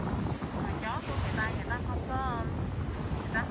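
Strong wind buffeting the microphone over the wash of gentle surf, a steady rumble throughout.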